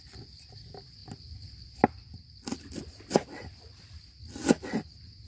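A large knife striking a wooden cutting board in a few irregular chops, the first and loudest about one and a half seconds in, over a steady high drone of insects.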